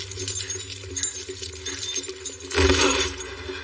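Light clicks and clinks of small objects being handled, with a louder rushing scrape about three seconds in, over a low steady hum.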